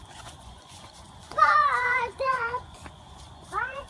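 A young child's high-pitched wordless voice: two short calls about one and a half seconds in, then another rising call starting near the end.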